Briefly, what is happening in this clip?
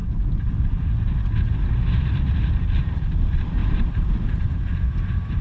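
Steady wind buffeting the microphone, a heavy, uneven low rumble.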